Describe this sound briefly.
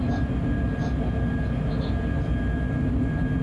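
Freight train running steadily at speed, heard from the locomotive cab: a continuous rumble of wheels on rail with a steady electric hum, and faint short high-pitched ticks here and there.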